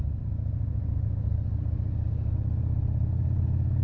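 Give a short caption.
Harley-Davidson V-twin engine running under way with wind noise. The engine note climbs several times as the rider accelerates.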